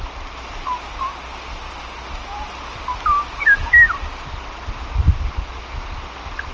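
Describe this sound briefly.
Moho (Hawaiian ʻōʻō) singing.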